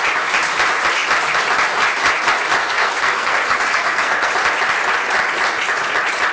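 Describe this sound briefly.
Audience applauding.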